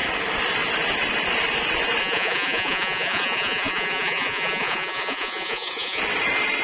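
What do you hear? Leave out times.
A handheld electric woodworking power tool runs continuously under load, a steady motor whine with a dense high hiss, as it cuts along a hardwood plank.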